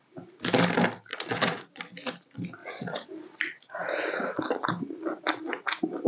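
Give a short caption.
Close-miked eating by hand.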